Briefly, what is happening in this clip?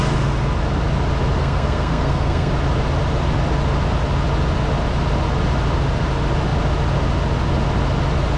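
Helicopter in flight: steady, loud engine and rotor noise with a constant low hum that does not change in level.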